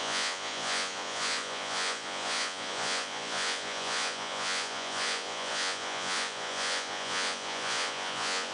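Automatic roll-to-sheet paper cutting machine running at speed, a steady mechanical clatter with a sharp clack about three times a second as its transverse cutter chops the paper web into sheets.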